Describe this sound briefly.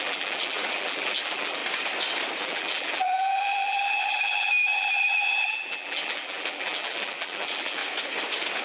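Steam-hauled train running at speed behind GWR 1366-class 0-6-0 pannier tank 1369: a steady running noise with a fast, even clicking from the wheels and track.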